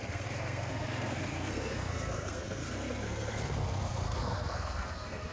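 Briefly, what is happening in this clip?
A motorcycle engine running steadily at low speed, with wind rushing over the microphone.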